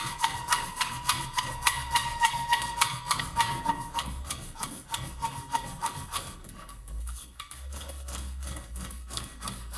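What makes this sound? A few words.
hand pump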